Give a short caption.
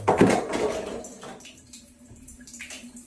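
Bathroom sink tap running and hands being washed.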